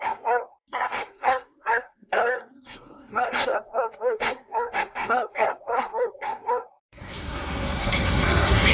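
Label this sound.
dog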